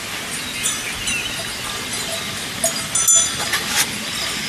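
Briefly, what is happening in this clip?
Small bells on grazing cattle clinking irregularly as the cows move their heads.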